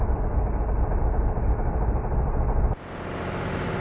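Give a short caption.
John Deere diesel tractor engine running steadily.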